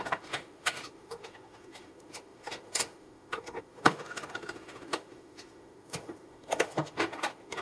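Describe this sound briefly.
Screwdriver fastening a PC motherboard into its case: quiet, irregular small clicks, ticks and light metal taps in scattered clusters.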